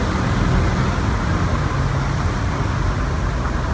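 Steady street noise: a low, even rumble of city traffic.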